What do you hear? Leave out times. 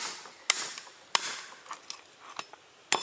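A cleaver knocking against a giant sea snail's shell, chipping it open piece by piece.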